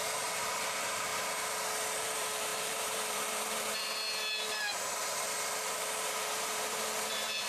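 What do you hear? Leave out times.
Handheld electric router running at speed and cutting along the edge of a plywood sheet: a steady motor whine over the rasp of the bit in the wood.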